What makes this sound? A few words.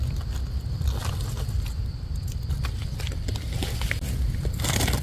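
leaf litter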